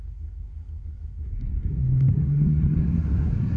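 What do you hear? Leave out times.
Subaru WRX STI's turbocharged flat-four heard from inside the cabin through a Cobra Sport 3-inch turbo-back sports-cat resonated exhaust.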